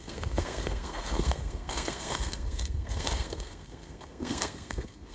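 Footsteps through dry grass and fallen leaves, with brush rustling, and a louder low thump near the end.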